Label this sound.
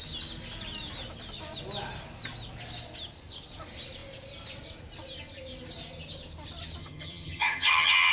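rooster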